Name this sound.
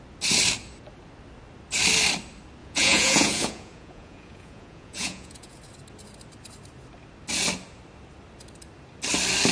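RC car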